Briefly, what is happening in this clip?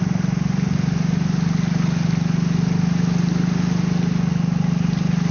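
Motorcycle engine running steadily while riding through a flooded street, with a constant hiss and swish of water under the tyres.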